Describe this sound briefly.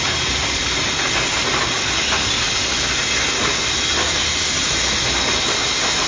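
Sugarcane crushing mill and its chain cane conveyor running.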